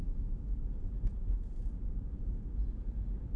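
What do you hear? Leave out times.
Steady low road rumble of a moving car heard from inside the cabin: tyre and engine noise at cruising speed.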